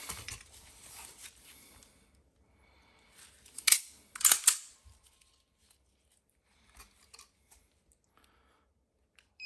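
Two sharp metallic clicks about half a second apart in the middle, then a few fainter clicks: a SIG P229 DAK pistol's trigger mechanism being worked and reset between trigger-pull gauge readings. A short high beep comes near the end.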